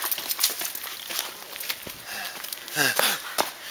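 Scattered clicks and scuffs, then a man's voice about three seconds in: two short calls that fall in pitch.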